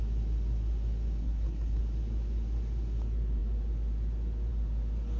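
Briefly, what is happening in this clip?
Infiniti G37's 3.7-litre V6 engine idling steadily.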